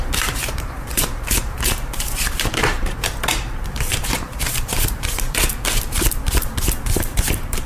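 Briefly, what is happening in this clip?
Tarot cards being shuffled by hand.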